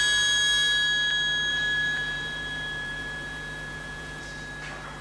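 A single bell stroke ringing out, its clear high tone with several overtones fading slowly over about five seconds.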